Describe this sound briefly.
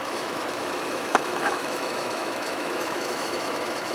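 Steady whir of a running PC's fans, including the Zalman twin-fan cooler on a GeForce GTX 750 Ti graphics card.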